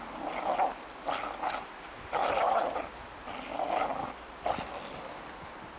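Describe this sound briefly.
A dog growling in about five short bursts while it tugs on a springpole rope with its jaws.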